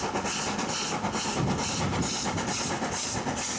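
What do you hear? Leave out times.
Steam locomotive hauling a passenger train and drawing closer, its exhaust beats coming steadily and regularly and growing louder, with steam hissing from around the cylinders.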